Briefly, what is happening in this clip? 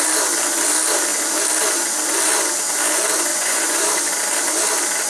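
The two electric drive motors and gear train of a model SHE 57 locomotive running on test, the wheels turning, with a steady gear whir and rattle.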